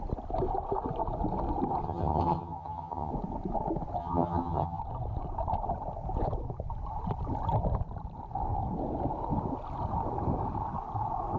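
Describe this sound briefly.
River water heard through a GoPro's waterproof housing held underwater: a loud, steady, muffled rushing with frequent small knocks as the swimmer moves the camera through the current.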